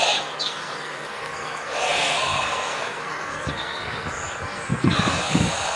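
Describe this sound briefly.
Outdoor ambience: small birds chirping and singing in the background over a steady noisy hiss.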